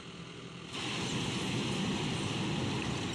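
Dump truck tipping a load of rocks: its engine runs steadily, then about a second and a half in a sudden loud, steady rush of noise sets in as the rocks slide out of the raised bed.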